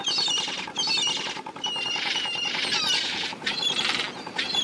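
A flock of gulls calling: overlapping squawks and squeals several times a second, with a couple of longer, drawn-out calls around the middle.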